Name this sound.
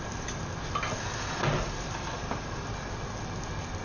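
frying pan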